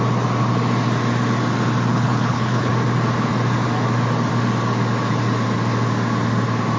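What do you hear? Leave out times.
Piper Lance's six-cylinder Lycoming piston engine and propeller, with rushing airflow, heard from inside the cabin as a steady drone with a thin steady whine above it, during the landing.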